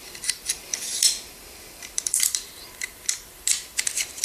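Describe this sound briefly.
Small metallic clicks and clinks of a Luger P08's steel toggle assembly and breechblock being handled and fitted back into the barrel extension's fork.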